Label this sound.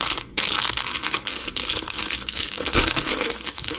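plastic wrapper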